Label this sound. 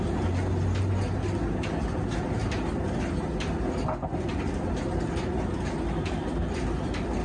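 band saw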